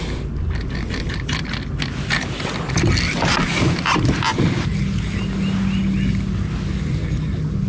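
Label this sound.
kayak drive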